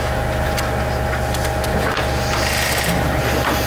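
Paper pages being handled and turned at a table, a few soft rustles and light ticks over a steady low electrical hum of room tone.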